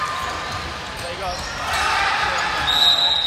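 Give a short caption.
Indoor volleyball play on a hardwood court: sneakers squeak sharply on the floor several times, and the ball thuds as it is hit and bounced, under players' voices calling out in an echoing sports hall.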